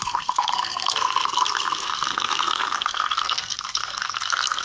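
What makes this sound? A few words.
pouring liquid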